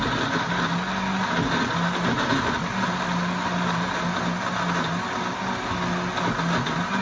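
Countertop blender motor running steadily, its hum wavering slightly in pitch as it churns a thick mix of sun-dried tomatoes and cashew nuts into a creamy pasta sauce.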